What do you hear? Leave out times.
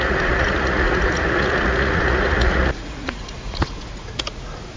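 Kugoo Kirin G3 electric scooter being ridden: a steady rush of wind and tyre noise with a faint steady hum.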